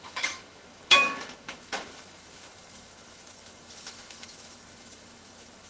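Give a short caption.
Fried rice being stir-fried in a wok: a faint sizzle under a metal ladle scraping and clanking against the wok.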